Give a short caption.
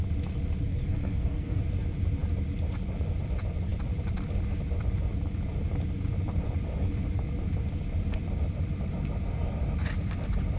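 Steady low rumble of an Airbus A320 heard from inside the passenger cabin on final approach, the engines and airflow over the extended flaps blending into an even drone with a faint steady hum on top.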